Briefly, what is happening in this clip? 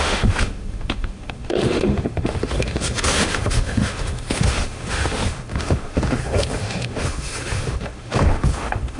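Cardboard shipping box being torn open by hand: repeated tearing and scraping of cardboard and packing tape, with knocks and thumps as the flaps and contents are handled.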